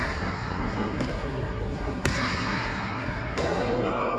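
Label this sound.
jai alai ball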